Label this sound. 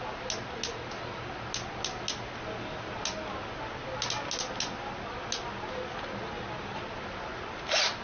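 cordless drill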